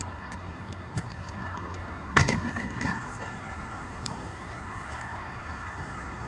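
Outdoor ambience beside a railway line: a steady hiss with scattered small clicks and one loud knock about two seconds in.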